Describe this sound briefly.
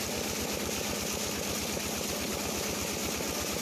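Engine of a shallow-machine water pump running steadily with a fast, even pulse, over the rush of water pouring from the pump outlet.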